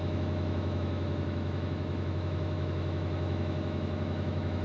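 Steady drone of a sailboat's inboard engine heard below deck, a deep even hum that does not change.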